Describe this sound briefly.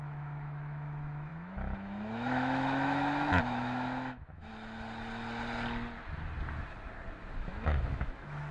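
Audi RS 4 Avant's twin-turbo V6 engine running on the move, its steady note jumping abruptly in pitch several times.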